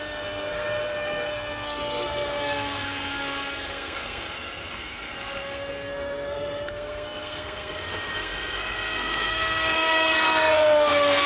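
Pushy Cat RC model jet's electric motor and pusher propeller whining in flight. It grows louder into a low pass about ten and a half seconds in, and the pitch drops as it goes by.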